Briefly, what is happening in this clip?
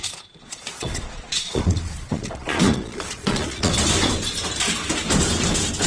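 Scrap metal from a barbecue (steel frame, round grill grate and chains) clanking and rattling as it is handled and loaded into the back of a van.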